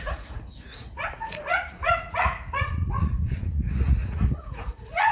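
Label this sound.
dog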